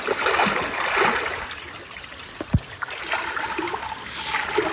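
Water splashing and sloshing around an inflatable boat as a hooked wels catfish is played close in on a bent rod. One sharp thump stands out nearly three seconds in.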